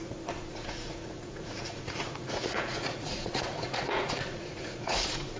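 Paper envelope with a button-and-string closure being unwound, opened and a card slid out: faint rustling of stiff paper with scattered soft clicks, the sharpest about three and a half seconds in.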